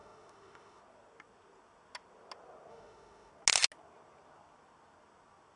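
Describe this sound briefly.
Camera handling noise: a few small sharp clicks.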